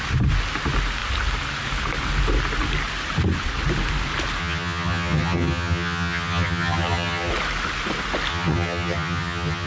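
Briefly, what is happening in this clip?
Rain pattering steadily on the lake water, with a few dull thumps.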